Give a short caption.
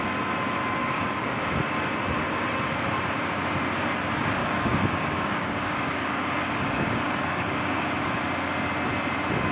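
Heavy diesel construction machinery running steadily, with a high steady whine over the engine noise.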